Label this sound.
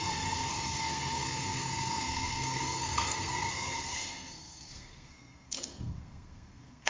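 elevator machinery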